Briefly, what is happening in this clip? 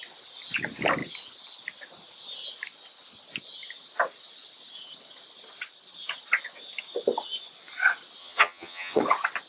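A steady, high-pitched chorus of trilling insects such as crickets, with scattered short clicks and knocks from handling in the boat.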